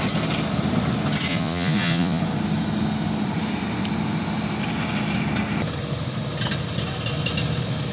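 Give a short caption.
Volvo crawler excavator's diesel engine running steadily.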